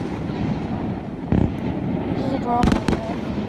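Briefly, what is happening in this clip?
Aerial fireworks bursting in a string of sharp bangs. Some come singly.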